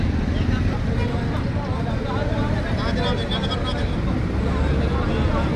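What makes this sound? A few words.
traffic and crowd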